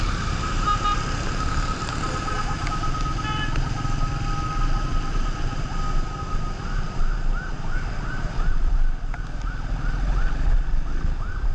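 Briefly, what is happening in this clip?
Riding through wet streets: a steady low rumble of engine, tyres and wind.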